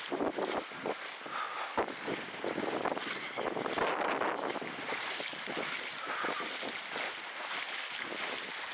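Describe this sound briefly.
Storm wind gusting through tall pines and buffeting the microphone over a steady hiss of rain, with water sloshing as someone wades through flooded ground.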